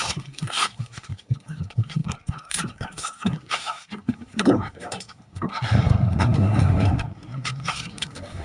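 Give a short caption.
Metal clicks and clinks of a wrench undoing the bolts around a Suzuki Carry T120SS oil pan.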